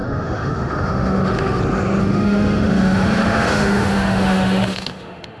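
Pickup truck driving past across an icy, slushy lot: a steady engine hum over rushing tyre noise on slush that swells, then drops off suddenly about four and a half seconds in.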